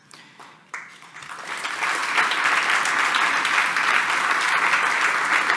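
Audience applauding: clapping starts about half a second in after a brief near-quiet, builds quickly and then holds steady.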